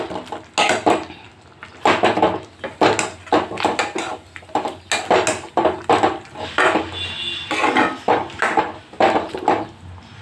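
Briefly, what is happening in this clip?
A metal ladle scraping and knocking against a wok, many times in quick succession while chicken curry is stirred.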